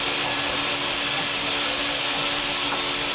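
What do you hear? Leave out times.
Fadal CNC machining center running, a steady high spindle whine over machine hum and hiss as it cuts side-dot holes in guitar fretboards with a 1/16" end mill.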